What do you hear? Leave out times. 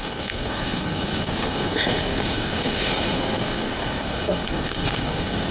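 Steady high-pitched insect chorus, broken by a few sharp clicks.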